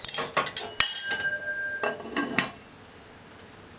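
A metal spoon and pot lid clanking and scraping against a metal cooking pot: a quick run of clanks over the first few seconds, the loudest strike about a second in leaving a ringing tone for about a second.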